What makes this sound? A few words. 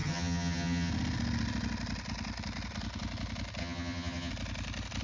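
motorcycle engine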